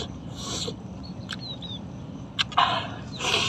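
A person biting into and chewing a grilled meat leg, with wet mouth and breathing noises coming in several short bursts.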